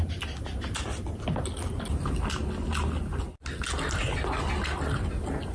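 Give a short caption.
Close-miked eating of fish curry with rice by hand: chewing and wet mouth sounds, with many short sharp clicks.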